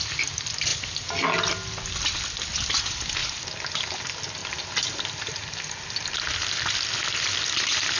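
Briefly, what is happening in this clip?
Diced pork fat (salo) frying in a cast-iron pan with a steady sizzle, while a wooden spatula knocks and scrapes against the pan in sharp clicks, some of them ringing briefly.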